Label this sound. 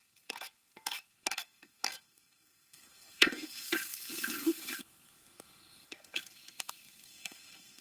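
frying onions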